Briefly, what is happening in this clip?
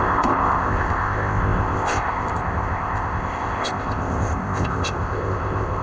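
Steady street and traffic noise, with scattered sharp clicks and knocks from car parts and tools being handled in an engine bay during an air-intake swap.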